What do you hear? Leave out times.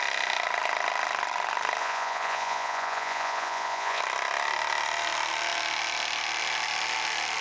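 Small model steam engine running on a steam test, with a steady hiss of steam over its low mechanical running.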